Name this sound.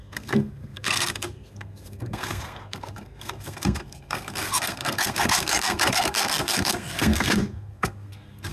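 window track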